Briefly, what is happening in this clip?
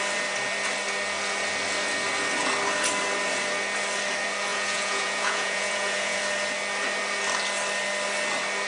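Angel twin-gear stainless steel juicer pressing apples: a steady motor hum with scattered sharp cracks and clicks as apple pieces are pushed down the feed chute with the plunger.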